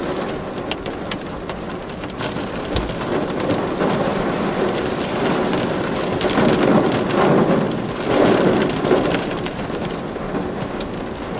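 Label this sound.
rain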